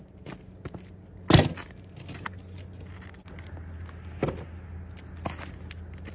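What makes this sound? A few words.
generator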